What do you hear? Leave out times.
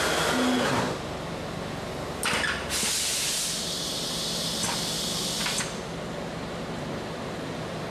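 Automated robotic assembly cell running over a steady machine hum.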